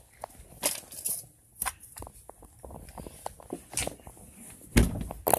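Scattered light knocks, clicks and rustles of things being handled and moved, with a heavy thump about four and a half seconds in and a sharp knock just after.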